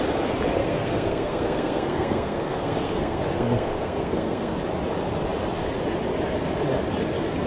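Rushing water of a mountain headwater stream, a steady even rush, with the stream still running high after heavy rain.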